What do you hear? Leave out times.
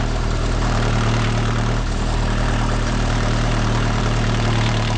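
A 45 hp utility tractor's engine running steadily.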